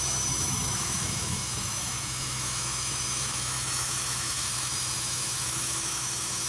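Art Tech Falcon 3D electric RC helicopter in flight, its brushless outrunner motor and rotor running at a steady hum with a thin high whine.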